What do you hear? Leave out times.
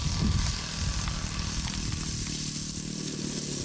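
Piston engines of large radio-controlled model warplanes at landing throttle. One runs quietly as a model taxis on grass.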